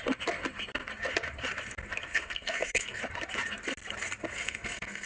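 Bare hand squeezing and mixing wet, curry-soaked rice on a tray, giving an irregular run of small sticky, squishing clicks.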